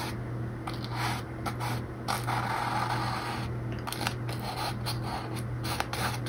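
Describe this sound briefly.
Paintbrush stroking and dabbing on a canvas.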